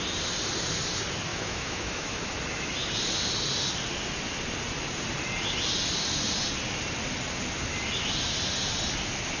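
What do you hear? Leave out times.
Rushing stream and waterfall water, a steady noise that grows slowly louder.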